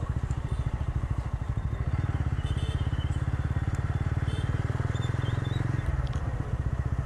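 TVS Ronin 225's single-cylinder engine running under way with a steady, fast exhaust pulse. The pulse dips briefly about six seconds in, then picks up again.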